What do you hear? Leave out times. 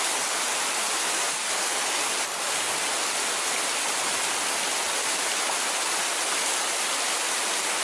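Steady rain falling, an even hiss of many drops that holds the same level throughout.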